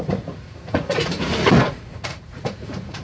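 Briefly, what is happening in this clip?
Irregular clicks, knocks and scraping of small lab apparatus being handled, in two bursts.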